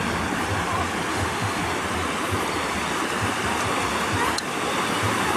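A fast, brown river rushing over a shallow stony bed: a steady rush of water. A single faint click about two-thirds of the way through.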